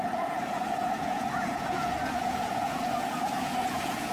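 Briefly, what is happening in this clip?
Ground-jet splash fountain running: many water jets spraying up and falling onto wet paving, a steady rush of water with a steady hum through it. A few faint children's calls sound over it.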